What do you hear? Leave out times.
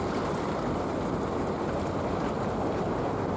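Boeing 747-400 on final approach.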